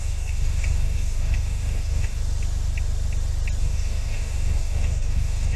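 Car turn-signal indicator ticking steadily, about three ticks a second alternating louder and softer, over the low hum of the idling car.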